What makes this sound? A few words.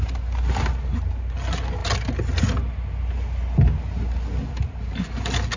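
hand tools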